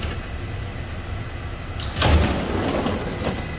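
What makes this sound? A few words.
subway door chime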